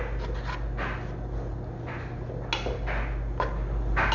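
A spatula stirring flour-dusted cubes of raw beef in a stainless steel stock pot: repeated soft scraping and rubbing strokes, with a couple of sharper knocks against the pot, over a steady low hum.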